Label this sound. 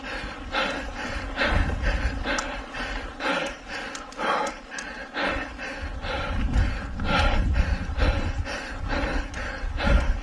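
breathing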